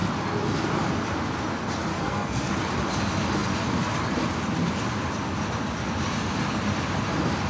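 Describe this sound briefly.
Freight cars rolling past on the rails in a steady run, wheels clacking over the rail joints.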